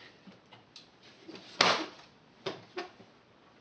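Knocks from handling a canvas-covered wooden tube caddy case as it is turned around on a bench: one sharp knock a little under two seconds in, the loudest, with a few fainter knocks around it.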